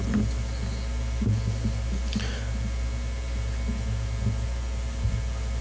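Steady low electrical hum in the sound system, with a few soft knocks and a short paper rustle as Bible pages are handled on the lectern near the microphones.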